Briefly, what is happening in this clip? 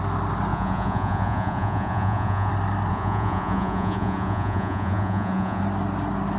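John Deere riding lawn tractor's engine running steadily as the tractor drives across the grass: a constant low drone with a hiss of noise above it.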